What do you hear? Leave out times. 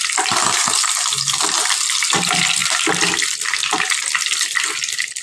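Paneer cubes frying in hot oil in a non-stick kadai: a steady sizzle with crackles and the scrape of a slotted spoon as pieces are lifted out.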